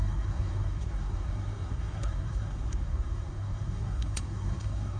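A few faint, sharp clicks, the loudest about four seconds in, over a steady low hum.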